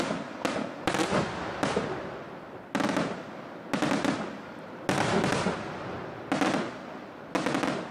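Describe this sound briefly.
Aerial firework shells bursting one after another, about twenty sharp bangs at irregular intervals, each trailing off in a long rolling echo.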